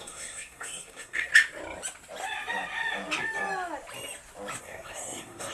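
Ten-day-old piglet squealing in a run of short falling cries while held by the hind legs and given a vitamin injection.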